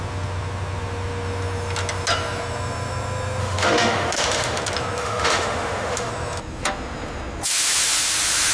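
Industrial machinery with a low steady hum and scattered metallic clanks, then a loud burst of hissing, like pressure being released, lasting about two seconds near the end.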